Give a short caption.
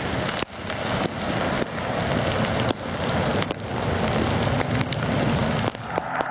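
Heavy rain noise mixed with the distant roar of a Boeing 737-800's jet engines on its take-off run.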